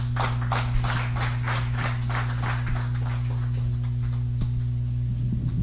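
A small audience clapping, a light patter of about three claps a second that runs on and stops just before the next speaker begins, over a steady low electrical hum.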